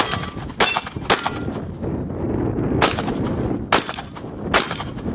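A shotgun fired in a quick, unevenly spaced string of six sharp reports over about five seconds.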